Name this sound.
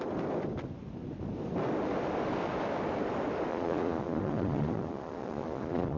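wind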